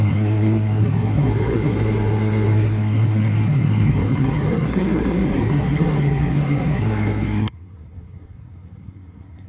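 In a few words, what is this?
lawn mower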